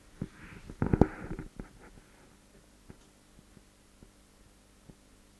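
A short wordless murmur from a man's voice about half a second in, then a few faint, scattered clicks over a low steady hum.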